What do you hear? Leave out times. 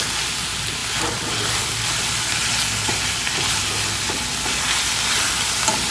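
Minced pork and diced onion sizzling steadily in hot oil in a stainless steel skillet, stirred with wooden chopsticks that make occasional light clicks against the pan.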